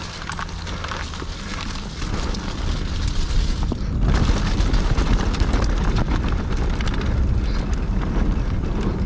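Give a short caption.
Mountain bike riding fast down a loose gravel and rock trail: wind buffeting the camera microphone over the crunch and rattle of the tyres and bike.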